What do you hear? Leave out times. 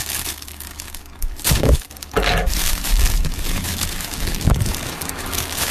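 Foil-lined potato chip bag crinkling and rustling as it is handled and opened, with hands rummaging through and crushing ridged potato chips.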